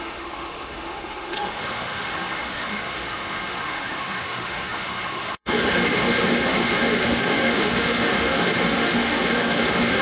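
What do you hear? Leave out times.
KitchenAid Classic Plus stand mixer running at medium-high speed, its wire whisk beating egg yolks and sugar in a stainless steel bowl. A steady motor whine with the whisk rattling, growing louder in a few steps, with several sudden short breaks.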